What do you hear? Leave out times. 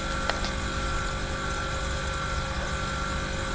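A low rumbling drone that rises and falls in slow swells, with a thin steady high tone above it.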